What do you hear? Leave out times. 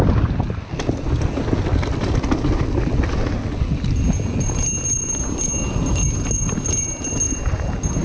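Santa Cruz Heckler mountain bike descending a rough dirt and gravel trail at speed: tyres rolling over stones and the bike rattling and clattering over the bumps.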